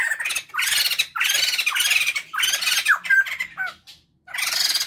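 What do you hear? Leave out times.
A male and female poksay jambul (white-crested laughingthrushes) calling loudly together in long bouts of raucous chattering.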